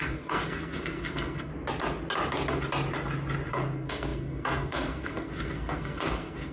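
A spoon clinking and scraping against a bowl while a thick sauce is stirred, in irregular taps about one or two a second, over a faint steady low hum.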